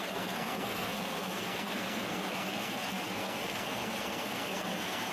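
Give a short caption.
Shallow rocky river running over stones and through a small riffle of white water: a steady, even rush of water.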